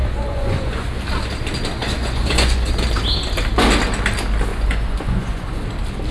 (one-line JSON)
{"title": "place Richelme, Aix-en-Provence, Fr. - market ambience", "date": "2014-01-09 08:40:00", "description": "Place Richelme, food market setup, walk around the market\n(Sony PCM D50, OKM2)", "latitude": "43.53", "longitude": "5.45", "altitude": "207", "timezone": "Europe/Paris"}